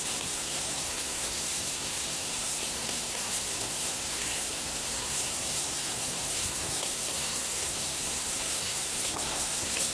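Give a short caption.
Steady rain-like hiss, sitting mostly in the upper range, dotted with scattered faint ticks.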